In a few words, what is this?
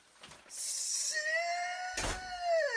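voice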